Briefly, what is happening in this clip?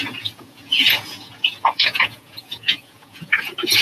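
Paper pages of prayer books being turned and leafed through by the congregation.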